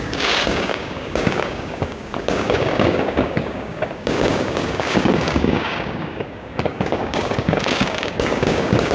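Fireworks going off: a continuous stream of overlapping bangs and sharp pops with no pause, loudest around five seconds in.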